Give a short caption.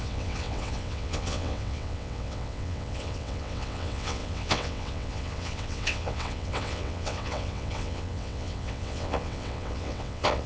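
Wire whisk stirring gravy mix and water in a stainless steel pan, with faint, irregular light clicks and scrapes as the wires knock against the metal.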